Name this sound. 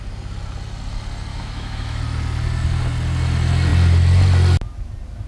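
vehicle engine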